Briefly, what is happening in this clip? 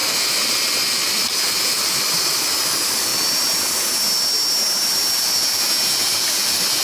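Steady rushing of a small creek's flowing water.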